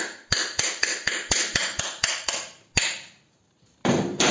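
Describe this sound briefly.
Hammer blows on the steel parts of a pneumatic drill, struck through a punch.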